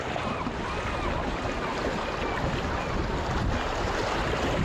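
Steady rush of river water with gusts of wind on the microphone, and faint voices in the background.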